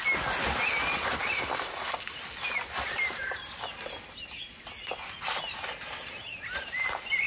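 Birds chirping now and then against a faint outdoor hush, with the rustle of a running hydration vest being pulled on and its chest straps fastened, and one sharp click a little past halfway.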